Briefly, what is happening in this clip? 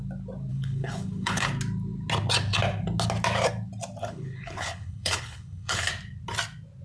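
Spoon scraping and clinking against a stainless steel mixer jar while thick ground chutney is scooped out into a ceramic bowl: a run of sharp irregular clinks and scrapes over a low steady hum.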